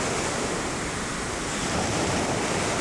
Soundscapes > Nature
250815 160340 PH Strong waves at Lagoon beach binaural
Strong waves at Lagoon beach (binaural, please use headset for 3D effects). I made this binaural recording during a windy and wavy day, on a nice small beach located near a place called the Lagoon by the inhabitants of Tingloy island, in Batangas province, Philippines. Hopefully, I found a nice place sheltered from the wind, ideal to record theses strong splashy waves ! Recorded in August 2025 with a Zoom H5studio and Ohrwurm 3D binaural microphones. Fade in/out and high pass filter at 60Hz -6dB/oct applied in Audacity. (If you want to use this sound as a mono audio file, you may have to delete one channel to avoid phase issues).
splashing, ocean, seaside, binaural, tingloy, splash, coast, surfing, ambience, sea, water, shore, soundscape, beach, big, atmosphere, field-recording, Philippines, crashing, surf, waves, strong, island